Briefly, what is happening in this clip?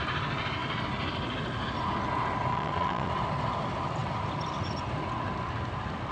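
Model trains running along the layout track: wheels rattling on the rails with a steady high whine.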